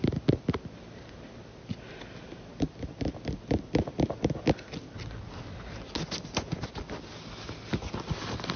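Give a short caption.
Soft fingernail tapping and scratching on a plastic card, in quick runs of taps with short pauses between them.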